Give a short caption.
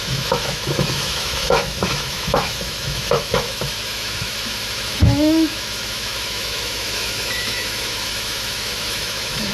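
Diced potatoes, cauliflower and leeks sizzling in a pot on the stove, a steady hiss, with irregular knocks and scrapes from a wooden spoon stirring against the pot.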